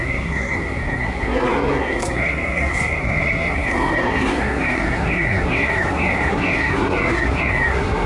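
A high, wavering whistle held for about five seconds, then a run of about seven quick falling notes, over a steady low traffic rumble.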